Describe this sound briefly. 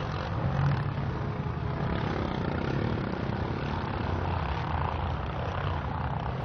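Steady engine drone, with a low hum under a broad noisy haze.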